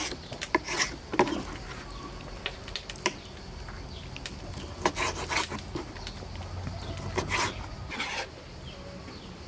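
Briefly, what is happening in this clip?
Kitchen knife cutting raw chicken breast on a bamboo cutting board: irregular taps and knocks of the blade against the wood, with short slicing strokes.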